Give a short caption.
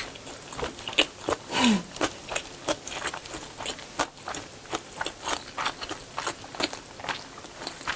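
Close-miked eating: a person chewing a large mouthful of gimbap (seaweed rice roll), with many small wet clicks and crunches.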